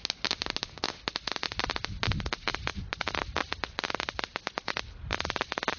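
Firecrackers going off in a rapid string of sharp cracking bangs, many a second, with a brief lull about five seconds in.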